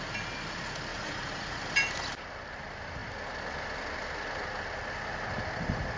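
Milk tanker truck's diesel engine running steadily at low revs, with a brief high-pitched tone about one and a half seconds in.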